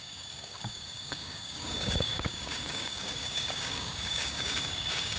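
Steady high-pitched insect chorus, with a few sharp clicks and knocks about two seconds in as plastic food boxes and a spoon are handled.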